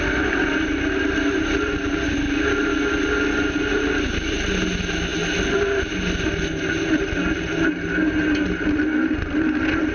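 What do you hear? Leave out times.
Rally car's engine running hard on a bumpy dirt track, its pitch climbing and dropping again and again with the throttle and gear changes, over a constant rumble of tyres and suspension on rough ground.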